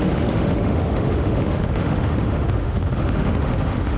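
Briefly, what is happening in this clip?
Loud steady rumble of a moving vehicle with wind noise on the microphone.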